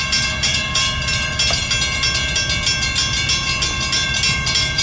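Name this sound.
crossing bell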